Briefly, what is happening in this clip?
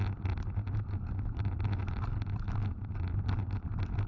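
Mountain bike descending a gravel track, heard from a bike-mounted action camera: a steady rush of wind on the microphone with the rumble of tyres on gravel and many small rattles and knocks from stones and the bike.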